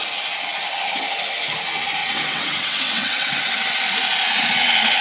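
LEGO Duplo toy train's motor and gears whirring steadily as the locomotive runs along plastic track, growing a little louder toward the end.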